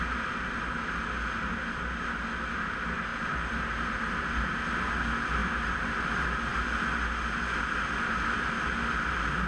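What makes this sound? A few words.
snowmobile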